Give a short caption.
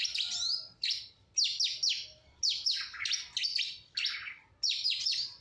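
Long-tailed shrike (cendet) chirping: a long run of short, rapid, high-pitched phrases, one after another with brief gaps.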